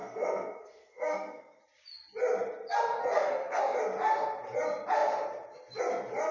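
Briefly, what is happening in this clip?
Dogs barking in a shelter kennel block, bark after bark, often overlapping, with a few short lulls.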